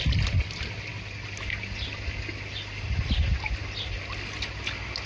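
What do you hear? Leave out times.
Light splashing and trickling of a hand lowering fish into shallow pond water.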